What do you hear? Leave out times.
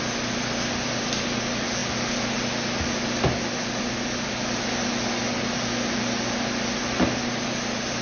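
Electric animal clippers running steadily with a low buzz while cutting through matted cat fur, with a few short knocks scattered through.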